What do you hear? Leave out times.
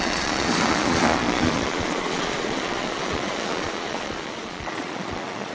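Sea surf breaking on a sandy beach.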